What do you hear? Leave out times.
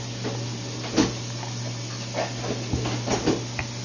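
Metal spoon stirring and scraping in a small plastic cup of glue-based slime as it begins to thicken, giving irregular clicks and taps. A steady low hum runs underneath.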